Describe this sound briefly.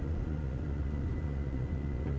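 Inside the cabin of a Boeing 717-200, its rear-mounted Rolls-Royce BR715 turbofans run at takeoff power through the takeoff roll and liftoff. It is a loud, steady rumble with a high whine held on one pitch.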